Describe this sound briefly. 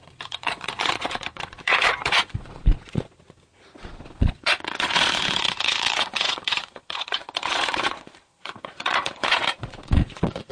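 Steel flat bar being handled on a wooden workbench: scattered clanks and knocks, with stretches of scraping and sliding in between.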